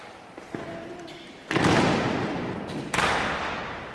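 Two loud, sharp impacts of a military honour guard's rifle drill, the squad striking in unison, each ringing out with a long echo in the church. A short called command sounds faintly before the first.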